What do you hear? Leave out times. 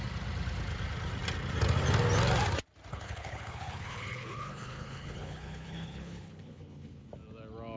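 Small off-road vehicle engines running and revving through mud, the pitch rising and falling as the throttle changes. Voices are heard now and then.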